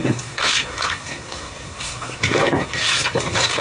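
Playing cards being counted through the hands: a few short, sharp papery flicks and rustles, the sharpest about a second in, with softer ones in the second half.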